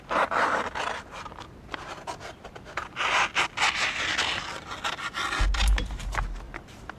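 Paper-backed vinyl decal sheets being handled, rubbing and scraping in two long stretches, with scattered crisp clicks and a short low bump about five seconds in.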